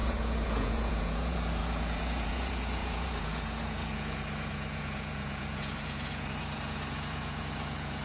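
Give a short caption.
New Holland tractor's diesel engine running steadily while its front loader arm is worked.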